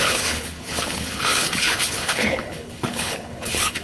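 Hands mushing and pressing kinetic sand in a tray: faint, irregular soft rustling and crunching.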